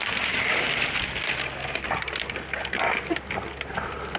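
Dry brush and twigs crackling and snapping as someone pushes through them on foot: a run of irregular small clicks, with one sharper snap about a second in.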